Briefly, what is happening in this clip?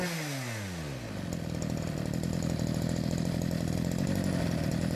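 Small two-stroke engine of a Maruyama BIG-U KC2300B brush cutter, test-run.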